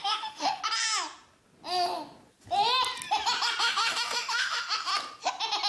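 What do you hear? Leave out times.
A baby's belly laugh.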